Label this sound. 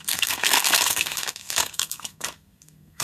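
card pack wrapper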